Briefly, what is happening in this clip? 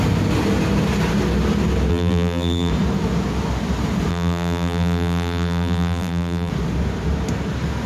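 Steady low rumble of background road traffic, with a few faint clicks.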